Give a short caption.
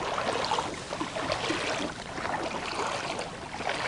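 Footsteps wading through shallow lake water: irregular sloshing and splashing around the legs.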